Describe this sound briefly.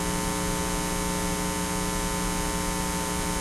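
Steady electrical mains hum: a low buzz with a ladder of higher overtones, holding one pitch without change.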